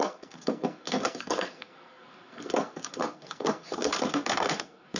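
Plastic sport-stacking cups clacking against one another and the mat as they are stacked up and down at speed: two quick runs of sharp clatters, the second longer and denser, with a last click near the end.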